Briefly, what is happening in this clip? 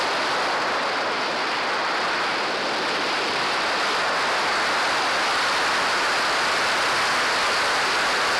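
Airflow rushing past an onboard camera on a model aircraft in fast flight.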